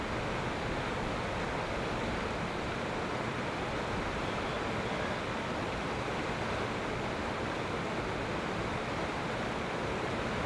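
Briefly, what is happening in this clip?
Steady rushing of a shallow river flowing over rocks.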